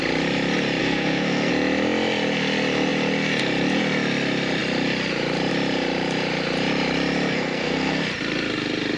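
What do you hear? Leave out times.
Honda CRF300L's single-cylinder engine running while the bike is ridden over a dirt track, its pitch holding steady for long stretches and shifting with the throttle at other times.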